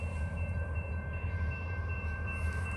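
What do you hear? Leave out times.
Diesel locomotive approaching a grade crossing: a steady low engine rumble that grows slowly louder. Three steady high tones sound over it throughout, from the crossing's active warning signals.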